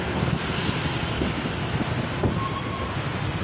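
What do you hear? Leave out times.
Road traffic heard from a moving motorbike, with a steady rush of wind and road noise and vehicle horns honking.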